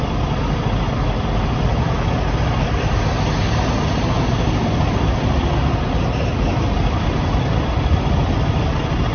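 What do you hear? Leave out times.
Semi truck's diesel engine running steadily at low speed as the truck backs into a parking space, heard from inside the cab with the window down.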